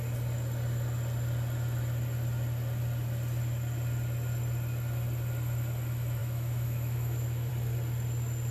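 Steady low electric hum of a 50 W laser engraver's running air-assist pump and cooling water pump.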